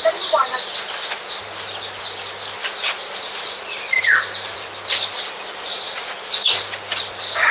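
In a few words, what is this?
chicken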